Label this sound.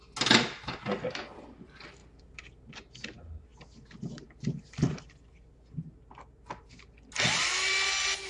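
electric screwdriver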